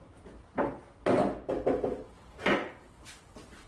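Hinged plywood wing and swing-out support bracket of a homemade miter saw stand being folded out and set in place: about four hollow wooden clunks and knocks, the loudest a little over a second in.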